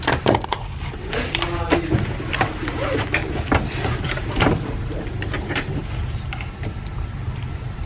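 A plastic food container's snap-on lid pried open with a quick run of sharp plastic clicks, then scattered lighter taps and scrapes of a plastic spoon in the container.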